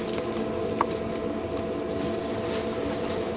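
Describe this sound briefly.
Steady mechanical hum with a constant tone, over soft rustling of blankets as two-week-old English bulldog puppies crawl.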